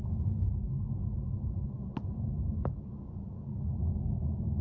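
Steady low rumble of road and engine noise inside a moving car's cabin. Two sharp clicks come a little over two seconds in, less than a second apart.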